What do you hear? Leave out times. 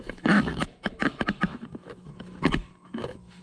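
Handling noise on a workbench: a quick run of knocks, taps and clatters.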